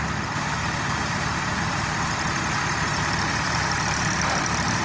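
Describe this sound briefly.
Diesel engines of two farm tractors, a Massey Ferguson and a John Deere, running steadily at close range, with an even low chugging throughout.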